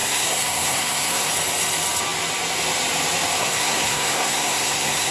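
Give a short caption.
Sawmill's large vertical band saw running, its blade cutting through mahogany with a steady high hiss.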